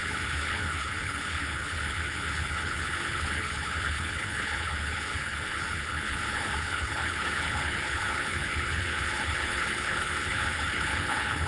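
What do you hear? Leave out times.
Snowmobile running at a steady speed, its engine and track giving an even drone.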